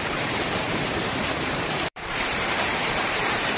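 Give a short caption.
Hail falling heavily: a dense, steady patter of hailstones striking the ground.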